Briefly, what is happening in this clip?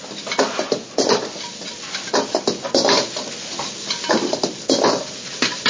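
Fried rice sizzling in a wok over a gas flame while a metal ladle repeatedly strikes and scrapes the wok as the rice is stirred and tossed.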